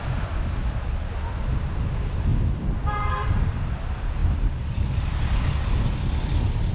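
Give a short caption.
City traffic and wind rumbling on the microphone of a bicycle moving through street traffic.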